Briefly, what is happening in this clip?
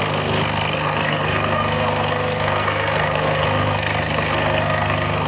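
Scroll saw running steadily, its blade reciprocating rapidly as it cuts tight curves in a wooden board.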